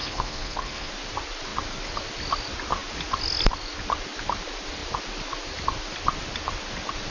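Night chorus of small animals at a waterhole: short chirps repeated about three times a second over a steady hiss, with a few higher chirps mixed in and a single sharp click about three and a half seconds in.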